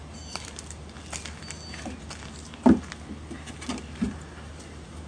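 Dogs' paws and claws pattering on paving, with one loud thump about three seconds in and two lighter knocks about a second later.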